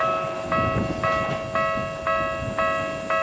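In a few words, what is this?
level crossing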